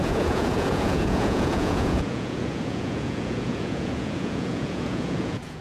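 Water rushing steadily over a small river weir, loud and even, cutting off abruptly about one and a half seconds in. A quieter steady rushing noise follows, then drops away again near the end.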